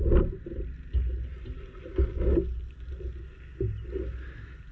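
Handling noise picked up by a camera mounted on a rifle scope: a low rumble with a few knocks as the air rifle is shifted, loudest at the start and again about two seconds in.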